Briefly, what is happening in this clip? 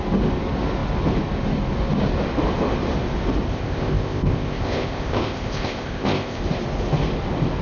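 Cabin noise of a JNR-era electric local train running at speed: a steady rumble of wheels on the rails with a few steady tones running through it. The uploader takes the train for a 413 series EMU.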